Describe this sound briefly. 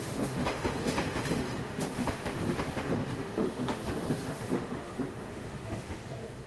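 Tobu Spacia limited express electric train passing a level crossing, its wheels clacking over the rail joints.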